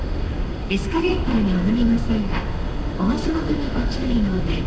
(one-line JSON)
{"title": "yokohama, landmark tower, moving staircase", "date": "2011-06-29 21:32:00", "description": "Automatic repeated voice at the moving steps inside the shopping mall.\ninternational city scapes - topographic field recordings and social ambiences", "latitude": "35.46", "longitude": "139.63", "altitude": "21", "timezone": "Asia/Tokyo"}